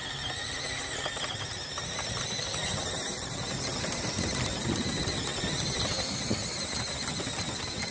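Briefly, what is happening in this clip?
WPL B-16 RC 6x6 truck's electric motor and metal gear drive whining. The pitch rises and falls as the truck speeds up and slows down.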